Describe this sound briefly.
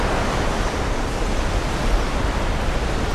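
Steady, even rush of outdoor ambient noise from a soundscape built of field recordings.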